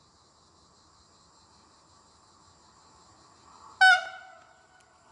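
Siemens Vectron electric locomotive (ÖBB 1293 015, hauling tank wagons) sounds one short, loud horn blast about four seconds in as it approaches. The approaching train's rumble grows slowly under a steady high buzz of insects.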